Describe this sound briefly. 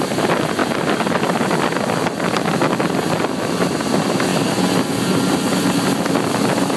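Motorboat engine running steadily as the boat travels upriver, with wind buffeting the microphone.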